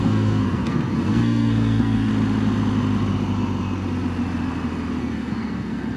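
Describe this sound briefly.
A BMW R 1250 GS boxer-twin engine runs steadily at highway speed with wind noise.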